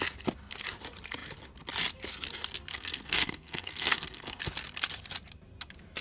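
Foil wrapper of a 1991 Upper Deck basketball card pack being torn open and crinkled by hand: a rapid, irregular run of sharp crackles and tearing sounds that stops about six seconds in.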